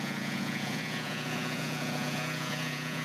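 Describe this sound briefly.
Moki 250 radial engine of a large-scale RC Fw 190 running on the ground, turning its propeller.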